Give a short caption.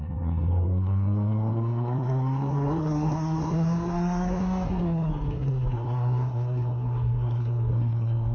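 Dutton Phaeton S3 kit car's engine heard from its open cockpit while driving, with wind rush over the car.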